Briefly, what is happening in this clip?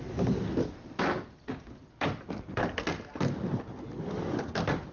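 Skateboard riding a mini ramp: wheels rolling back and forth on the ramp surface, with many sharp clacks of trucks and board hitting the coping and deck.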